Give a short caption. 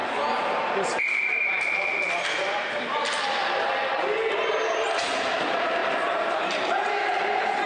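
Ball hockey arena sound: players' voices and shouts echoing in the hall, with repeated knocks and slams of sticks and ball on the floor and boards.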